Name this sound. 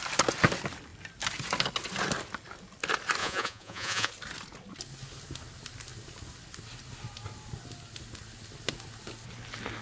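kindling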